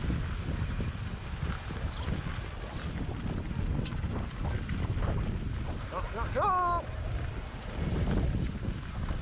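Wind rumbling on the microphone of a camera riding on an open golf cart, a steady low noise throughout. A brief pitched call with falling tails comes about two-thirds of the way through.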